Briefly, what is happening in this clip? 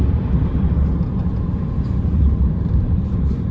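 Steady low rumble of road and engine noise heard from inside a vehicle moving through city traffic.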